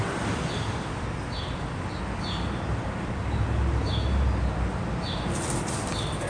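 A small bird chirping, short slightly falling chirps about once a second, over a low outdoor rumble that swells around the middle. About five and a half seconds in, a brief rustle of dry leaf litter.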